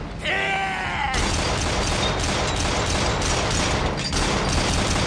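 A man shouts briefly, then about a second in rapid shipboard anti-aircraft gunfire breaks out, with sharp shots about four a second over a dense rumble of battle.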